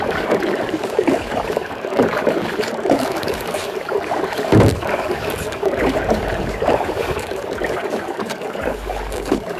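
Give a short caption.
Kayak being paddled: a steady splashing and rush of water, with a few sharp knocks.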